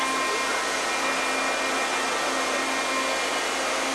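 Steady rushing noise, like blowing air, with a faint low hum that comes and goes.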